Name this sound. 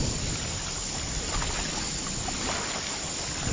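wind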